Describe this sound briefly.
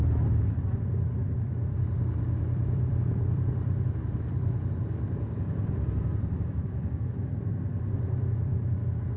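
Caterpillar C13 ACERT inline-six diesel of a 2009 NABI 40-SFW transit bus, heard from the rear seats inside the bus, running steadily under way. Its note swells and eases a few times.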